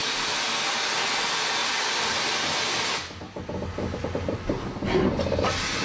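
Ivatt Class 2MT 2-6-2T steam tank locomotive moving off: a steady, loud hiss of steam from the open cylinder drain cocks, which gives way about three seconds in to quick pulses of steam and chuffs as the engine gets under way, with the hiss swelling again near the end.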